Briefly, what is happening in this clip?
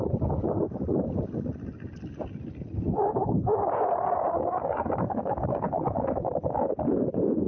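Wind buffeting a phone microphone.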